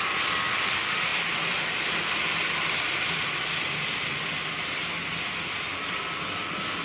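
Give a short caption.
HO scale model freight train running past on the track.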